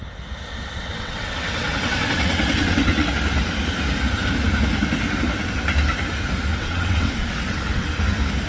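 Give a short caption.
Intermodal container freight train passing close by: a steady rumble of wagon wheels on the rails with clickety-clack.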